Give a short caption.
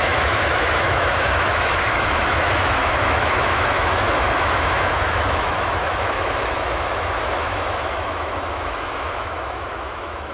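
Delta Air Lines Airbus A330-300 jet engines passing close on its arrival.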